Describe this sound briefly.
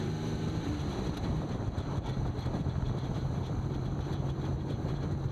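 Drivetrain of a 1989 Toyota pickup running in four-wheel drive, heard from beneath the truck at the transmission and front driveshaft.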